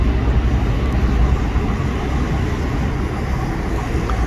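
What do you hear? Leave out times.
A three-car diesel multiple unit running through the station without stopping.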